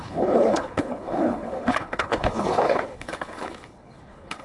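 Skateboard wheels rolling on concrete, with several sharp clacks of the board, then quieter, with two more clacks near the end.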